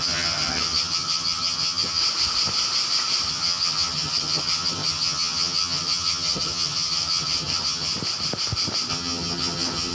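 Steady chorus of insects chirring in a fast, even pulse, with scattered soft low knocks beneath. A faint low pitched hum joins near the end.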